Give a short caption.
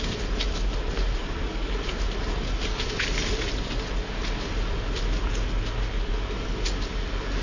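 Steady wind buffeting on the microphone and tyre rumble from a bicycle riding along a paved path.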